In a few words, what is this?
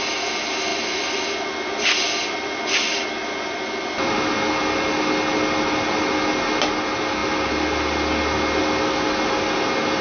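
gas cylinder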